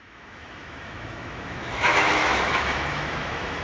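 Low outdoor urban rumble fading in from silence, with a louder rushing hiss for about a second halfway through.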